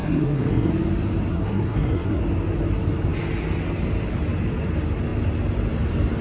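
Road traffic with buses running, a steady engine hum over a low rumble, and wind buffeting the microphone.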